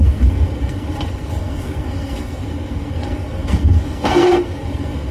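Stirring in a pot of thickening beef pares broth over a steady low hum. There are a few soft knocks of the utensil against the pot, and one short scrape about four seconds in.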